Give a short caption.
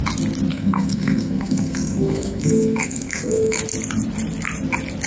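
A Cavalier King Charles spaniel gnawing on a long chew stick: faint, irregular clicks of its teeth working the stick.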